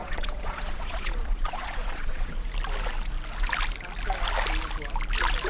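Small waves lapping and splashing at a lakeshore, a wash arriving every second or two with little gurgles between.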